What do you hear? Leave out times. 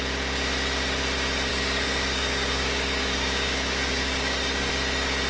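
BMW E90 3 Series engine running steadily, with a combustion-leak tester fitted on its coolant expansion tank during a head gasket test.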